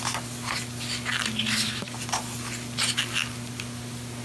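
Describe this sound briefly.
Light rustles and soft taps of photobook pages being handled, scattered irregularly, over a steady low hum.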